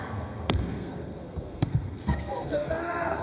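Jokgu ball being struck during a rally in a sports hall: a few sharp thuds of the ball on feet and court, roughly a second apart.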